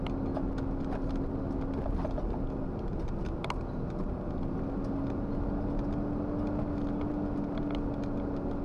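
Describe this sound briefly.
Vehicle engine droning steadily, heard from inside the cab while driving.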